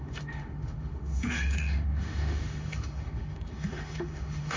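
Fork clinking against a metal cooking pot and plates as noodles are served: a few sharp clicks, two of them louder (about one and a half seconds in and near the end), over a steady low hum.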